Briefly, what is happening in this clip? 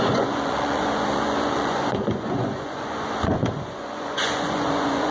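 A few light knocks and taps as thin wooden trim strips are set down and pressed onto a cabinet door face, over a steady background hum.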